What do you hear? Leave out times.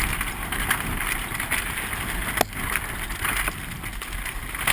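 Mountain bike descending a rocky dirt trail at speed: wind on the microphone, tyres rolling over dirt and loose stones, and the bike rattling.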